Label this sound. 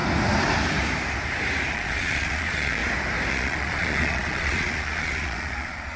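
train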